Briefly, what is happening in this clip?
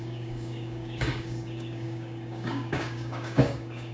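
Several sharp knocks and bangs of kitchen handling, such as cupboard doors and things being moved, about five of them.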